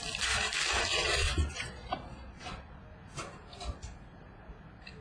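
Football trading cards handled by hand: a couple of seconds of rustling as the cards slide against each other and are flipped through, then a few scattered light clicks and taps.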